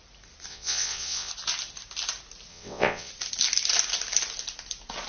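Foil wrapper of a trading-card booster pack crinkling as it is handled, in a run of short rustles starting about half a second in.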